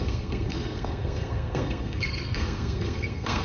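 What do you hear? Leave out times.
Badminton rackets striking a shuttlecock during a doubles rally.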